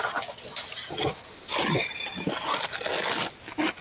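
Paper rustling and crinkling in several short bursts as stiff, collaged art-journal pages are handled and turned.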